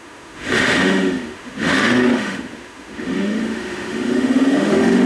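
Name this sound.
car exhaust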